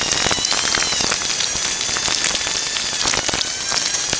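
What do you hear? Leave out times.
Road and engine noise inside a moving car, played back sped up: a crackling hiss with several high whining tones that waver up and down in pitch together, and a few sharp ticks.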